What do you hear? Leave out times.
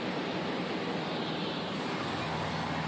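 Cessna 150's four-cylinder Continental O-200 engine and propeller droning steadily in flight, heard inside the cabin with loud airflow noise.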